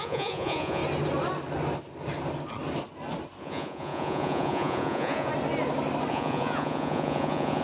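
Children's voices speaking into handheld microphones, played loud through a large PA loudspeaker system over a steady noisy background.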